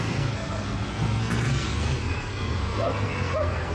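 Street noise from a phone recording: a vehicle engine running steadily under a rushing hiss, with faint voices and laughter.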